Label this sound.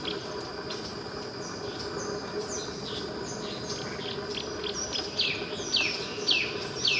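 birds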